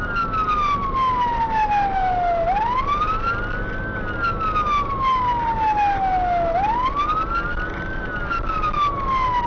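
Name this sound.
siren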